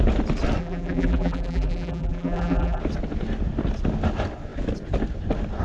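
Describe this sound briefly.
Mountain bike ridden fast down a dirt trail: wind buffeting the microphone, with the tyres and frame rattling and clattering over bumps in many quick knocks.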